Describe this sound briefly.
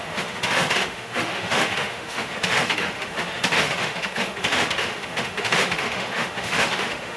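Rice-cake mill machinery running with an even, rhythmic mechanical clatter.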